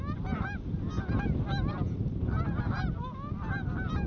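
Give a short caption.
A large flock of Canada geese honking and calling continuously, many overlapping voices, as the birds circle low and set down into the decoys. Wind rumbles on the microphone underneath.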